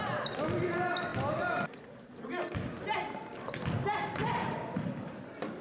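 A basketball being dribbled on a hardwood gym floor, with repeated bounces under players' and spectators' voices.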